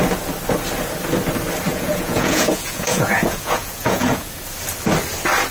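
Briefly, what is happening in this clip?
Handling noise from a cardboard model box being opened and its plastic tray moved close to the phone: scattered sharp knocks and clicks, about four of them, over soft rustling.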